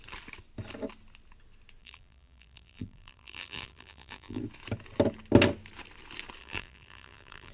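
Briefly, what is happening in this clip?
A plastic postal mailer bag being handled and torn open by hand: steady crinkling and rustling of the plastic, broken by a few sharp knocks and louder crackles.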